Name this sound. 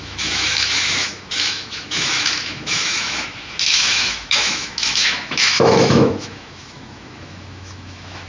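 spray can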